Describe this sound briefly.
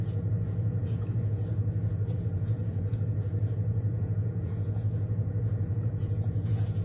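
A steady low hum, with a few faint clicks and soft rustles as marinated shrimp skewers are laid by a gloved hand into an air fryer basket.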